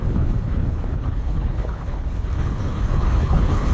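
Wind buffeting the GoPro's microphone while riding a Talaria Sting electric dirt bike, with a faint steady whine over the rushing noise.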